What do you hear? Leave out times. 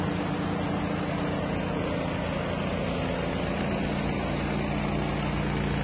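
Small rice milling machine running steadily under its 6.5 hp engine, hulling and polishing paddy into milled rice.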